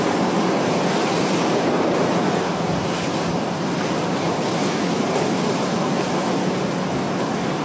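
Ocean surf: waves breaking and washing up the sand in a steady rush.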